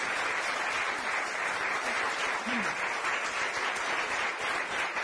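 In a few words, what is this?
applause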